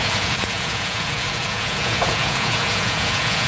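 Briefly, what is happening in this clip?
Pork ribs, corn and bell pepper frying in a nonstick pan: a steady sizzle.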